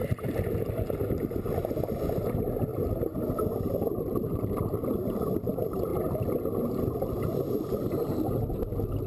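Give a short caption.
Steady muffled underwater rumble picked up by a diving camera in its waterproof housing, broken by a few brief sudden drop-outs.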